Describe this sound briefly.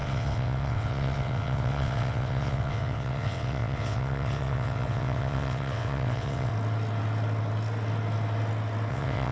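John Deere 4320 tractor's turbocharged six-cylinder diesel running steadily under load with an even, deep drone, pulling a Knight 8018 Pro-Twin manure spreader as it side-discharges manure.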